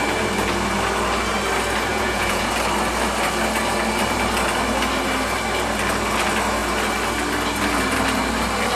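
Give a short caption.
Electric motor-driven drum feed mixer running steadily, a low constant hum under the hiss and rattle of dry granular feed tumbling in the drum and pouring out down the metal chute.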